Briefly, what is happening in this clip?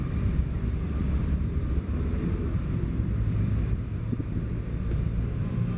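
Steady low rumble of road traffic and engines, loud and unbroken, with no distinct events standing out.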